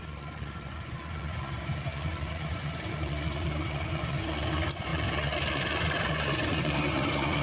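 CC 201 diesel-electric locomotive hauling a passenger train, its engine running and growing steadily louder as it approaches and passes close by, with rolling noise from the coaches.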